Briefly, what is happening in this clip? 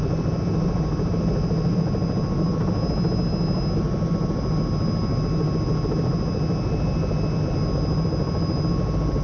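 Helicopter engine and rotor running steadily on the ground, heard from inside the cabin: an even, loud rumble with a thin high whine over it.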